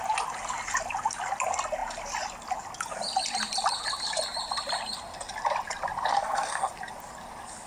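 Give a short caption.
Swimming pool water trickling continuously, a busy stream of small splashes and drips.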